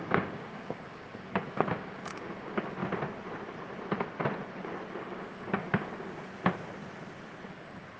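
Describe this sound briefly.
Aerial fireworks shells bursting in a rapid, irregular series of sharp bangs.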